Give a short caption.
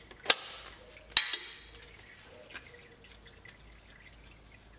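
Used CVT fluid dripping and trickling from the transmission's drain hole into a drain pan.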